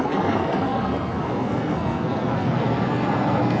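Steady city street traffic noise, with a thin high-pitched whine that fades out a little under three seconds in.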